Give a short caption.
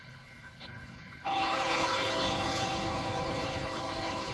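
Approaching Canadian National freight train: a low rumble.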